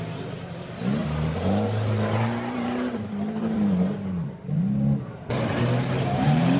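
Competition off-road trial truck's engine revving hard under load, its pitch rising and falling about five times as the truck claws up a steep bank of loose dirt.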